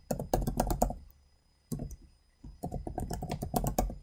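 Computer keyboard typing: a quick run of keystrokes in the first second, a pause, then another run of keystrokes from just before three seconds in.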